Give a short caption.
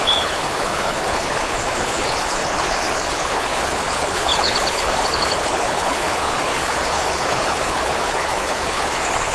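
Steady rush of flowing river water, with small songbirds chirping and giving short high trills on and off over it.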